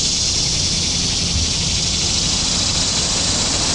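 Steady, high-pitched chorus of insects such as crickets or cicadas, with a low rumble underneath.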